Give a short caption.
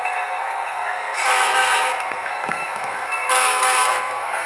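Sound-equipped model diesel locomotives on a model railroad.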